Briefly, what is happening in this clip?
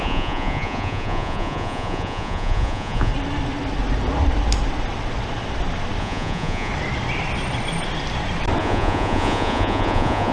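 Low, steady rumble of street traffic outside a building.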